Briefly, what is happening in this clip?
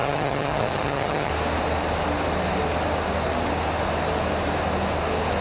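Cessna 152's four-cylinder Lycoming engine and propeller droning steadily in cruise, a constant low hum under rushing wind noise on the microphone.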